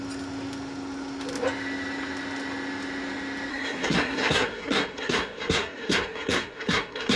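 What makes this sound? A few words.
power hammer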